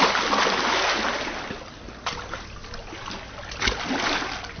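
Water splashing and sloshing as tarpon thrash at the surface after chunks of tuna, loudest in the first second and a half, with a couple of sharp knocks later.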